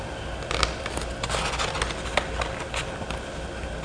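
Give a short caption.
Cardstock paper being folded, pressed and handled: light rustles, crinkles and small irregular taps scattered throughout, over a faint steady hum.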